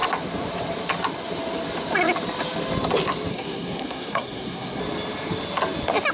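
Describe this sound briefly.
Ratchet wrench clicking and metal tools clinking as the bolts of the hydraulic filter cover on a Kubota mini excavator's hydraulic tank are tightened down.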